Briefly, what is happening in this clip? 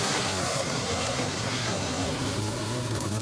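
Pavement winged sprint cars racing on an oval, their V8 engines revving up and down in pitch as the cars pass through the corners and down the straights.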